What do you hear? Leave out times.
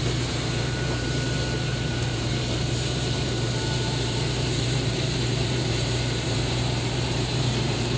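Butter and oil sizzling softly in skillets over gas burners, under the steady low hum of a commercial kitchen.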